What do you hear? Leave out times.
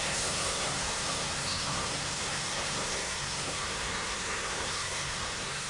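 Narrow-gauge Garratt steam locomotive giving off a steady hiss of steam escaping low down by its cylinders.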